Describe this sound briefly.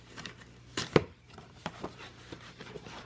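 A cardboard gift box being handled and opened by hand: sharp taps and clicks of cardboard.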